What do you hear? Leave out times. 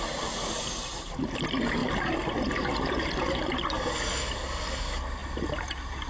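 Scuba diver breathing through a regulator underwater.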